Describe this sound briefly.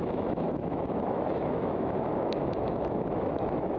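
Steady rushing wind on the microphone of a camera worn by a skier descending fast through deep powder, with a few faint ticks.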